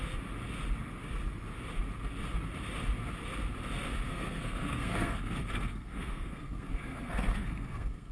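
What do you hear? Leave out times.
Heavy wind noise buffeting the microphone in strong gusts of about 27 mph, a steady low rumble that rises and falls.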